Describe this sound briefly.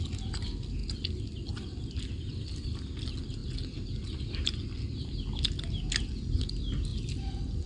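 Eating from a plate: many sharp clicks and taps scattered throughout, with chickens clucking faintly now and then.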